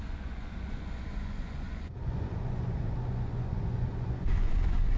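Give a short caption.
Road and engine noise inside a moving car, a steady low rumble.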